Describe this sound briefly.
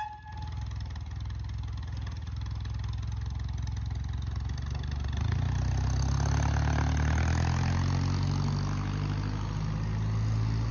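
Small diesel locomotive's engine running close by, a steady low drone.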